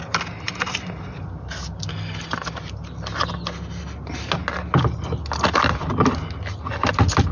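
Irregular light clicks and rattles of wiring connectors and plastic and metal steering-column parts being handled, coming thicker about four and a half seconds in.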